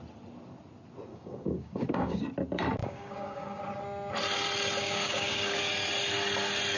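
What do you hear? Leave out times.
Wooden workpieces being knocked and handled: a few loud, separate knocks and short clatters with pauses between them.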